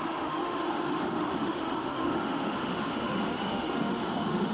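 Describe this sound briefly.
ION battery-powered electric ice auger drilling through ice, its motor running under load as the bit cuts.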